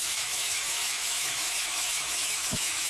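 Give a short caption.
Electric angle grinder with a sanding disc grinding down kemuning wood, a continuous abrasive hiss.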